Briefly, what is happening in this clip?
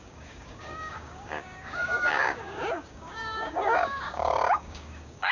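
Amazon parrots calling.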